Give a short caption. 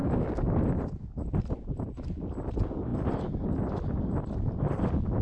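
Hoofbeats of a horse being ridden over sandy desert ground, heard from the saddle, with wind rumbling on the microphone.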